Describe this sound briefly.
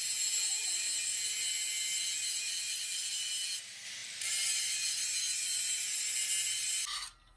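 Large angle grinder's disc grinding into the steel of a truck front axle beam, a steady high-pitched hissing whine.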